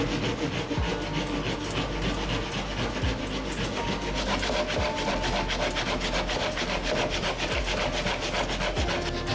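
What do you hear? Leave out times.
A hand saw cutting into wood with quick, steady back-and-forth strokes.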